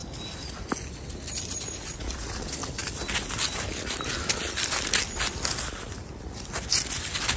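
Footsteps and a puppy's paws crunching and rustling through dry fallen leaves: an irregular crackling that grows louder near the end.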